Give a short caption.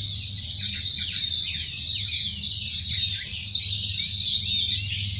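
Many birds singing at once: a dense, overlapping chorus of chirps and trills that runs on without a break, over a faint steady low hum.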